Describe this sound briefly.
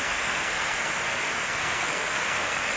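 Steady rush of a mountain stream in spate, white water tumbling down a steep rocky channel into a fast, muddy river.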